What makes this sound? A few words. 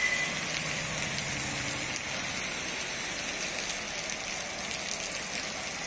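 rain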